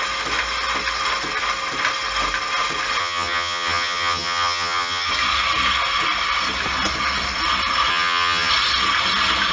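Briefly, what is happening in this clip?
Motorcycle brake drum being skimmed on a milling machine: the spoked wheel is turned under power by a belt around its rim while a fixed cutting tool takes a cut on the drum's liner.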